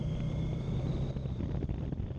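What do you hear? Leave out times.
Motorcycle engine running under way on a winding road, heard from a camera on the bike. The engine note climbs steadily with speed.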